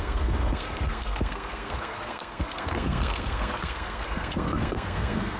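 Creek water heard through an underwater camera: a muffled low rumble of flowing water with many scattered clicks and knocks.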